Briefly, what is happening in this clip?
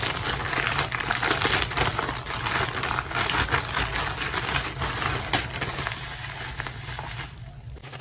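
Plastic courier mailer bag and bubble wrap crinkling and rustling as they are handled and pulled open.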